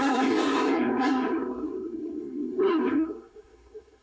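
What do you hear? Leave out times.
Steam locomotive's chime whistle blowing one long blast.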